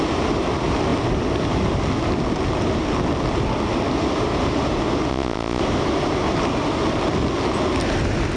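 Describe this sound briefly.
Strong onshore wind blowing across the microphone over the steady wash of heavy, wind-blown storm surf closing out along the beach.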